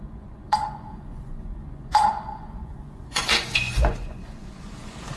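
Low steady rumbling ambience with a few sharp clicks that ring briefly: one about half a second in, another about two seconds in, then a quick cluster of three or four a little over a second later.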